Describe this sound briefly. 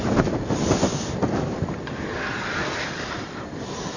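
Garlic cloves being peeled with a silicone tube garlic peeler.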